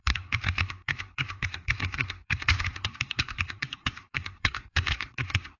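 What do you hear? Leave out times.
Computer keyboard typing: fast, continuous key clicks with a few brief pauses.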